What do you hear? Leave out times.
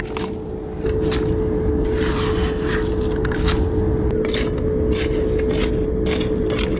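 Trowel scraping and slopping runny concrete mix in a plastic bucket.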